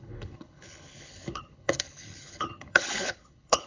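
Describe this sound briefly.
A chef's knife chops vegetables on a wooden cutting board.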